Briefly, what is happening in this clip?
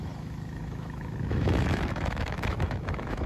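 Royal Enfield Bullet 350's single-cylinder engine thumping steadily at low revs. After a cut.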